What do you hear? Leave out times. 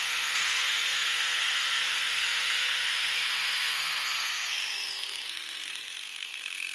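Electric grinder run along the edge of a steel mower blade in a light pass to take off a razor-fine edge, leaving a flatter edge that resists gouging.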